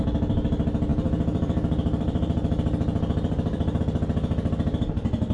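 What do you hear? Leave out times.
The 1973 Wheel Horse's 10 hp Kohler K241 single-cylinder engine being started.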